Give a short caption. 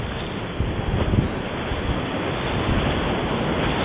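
Whitewater rapids rushing around a kayak running them, picked up close by a body-mounted camera, with water splashing over the boat and onto the microphone.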